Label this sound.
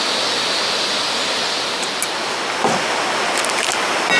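outdoor ambience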